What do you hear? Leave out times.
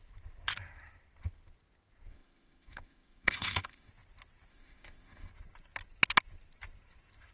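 Mountain bike sounds picked up by a helmet camera.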